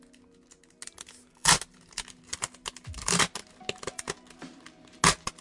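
A Japanese Pokémon booster pack's foil wrapper being torn open, crinkling, with three louder rips spaced a second and a half to two seconds apart.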